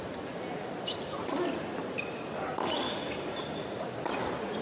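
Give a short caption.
Tennis ball bounced on a hard court before a serve.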